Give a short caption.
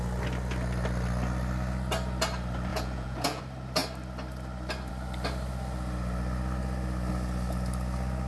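Case mini excavator's diesel engine running steadily under work, with scattered sharp cracks and snaps of brush and small branches breaking under the bucket.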